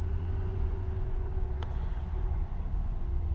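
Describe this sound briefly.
Isuzu Elf NKR 55 microbus diesel engine running while driving, heard from inside the cab as a steady low drone.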